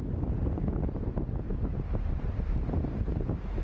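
Strong gusty wind buffeting the camera's built-in microphone in a steady low rumble, over small waves washing onto a pebble shore.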